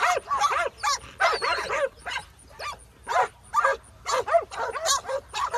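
Herding dogs barking and yipping while working cattle, in quick runs of short, high barks about two or three a second, with a brief pause about midway.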